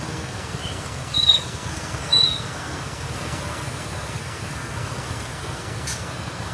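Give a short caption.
Street ambience dominated by a steady low traffic rumble.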